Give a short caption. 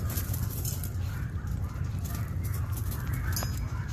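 Toy poodle puppy moving about on pea gravel: quick crunching clicks of gravel underfoot, with a few short puppy whimpers.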